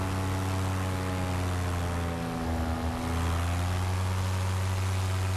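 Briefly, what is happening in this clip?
Paramotor's two-stroke engine and propeller running steadily in flight, its pitch drifting slightly up and down.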